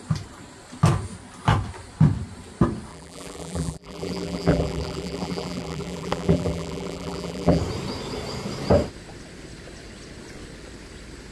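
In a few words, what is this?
insects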